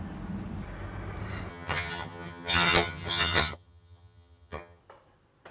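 Metal tongs clinking and scraping against a pan and its stainless steel lid as food is served, over a steady hum. A cluster of sharp clinks comes about two and a half seconds in. The sound then drops away suddenly, leaving a few light knocks and a short metallic ring near the end.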